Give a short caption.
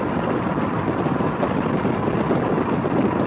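Steady road and wind noise of a car driving, heard from inside the cabin.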